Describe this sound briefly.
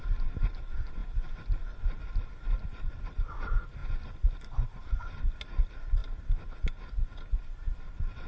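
Mountain bike ridden over rough forest trail, heard through a handlebar-mounted camera: a constant low rumble from vibration and wind on the microphone, with irregular rattles and knocks from the bike over bumps and roots.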